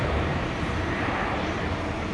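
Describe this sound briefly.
Boeing 767-300's twin jet engines at takeoff thrust through the takeoff roll and climb-out: a steady loud roar.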